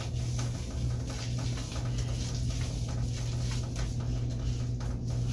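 Wet hair being combed and worked through by hand, making irregular soft rustling strokes over a steady low hum.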